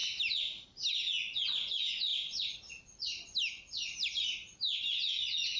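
A two-week-old chick held in the hand for an eye-drop vaccination, peeping loudly in a rapid string of falling chirps, the distress calls of a chick being handled, with brief pauses about a second and two and a half seconds in.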